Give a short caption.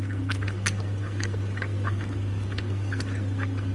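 Baby monkey sucking milk from a plastic feeding bottle: many small, irregular clicks from its mouth on the teat, over a steady low hum.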